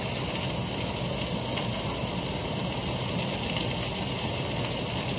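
Over-the-range microwave's vent fan running steadily, with chicken sizzling in a cast-iron skillet; the sound cuts in suddenly just after the start.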